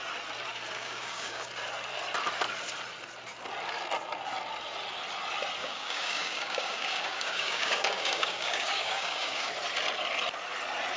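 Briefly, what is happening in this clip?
The small plastic wheels of a toy bicycle and trailer roll and rattle across hard plastic play surfaces, with scattered clicks.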